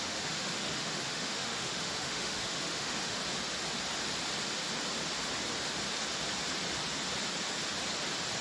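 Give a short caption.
Steady rushing of a river flowing over rocks.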